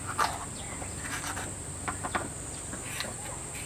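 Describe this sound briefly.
A kitchen knife cutting through a green bell pepper by hand: a few short, crisp cuts.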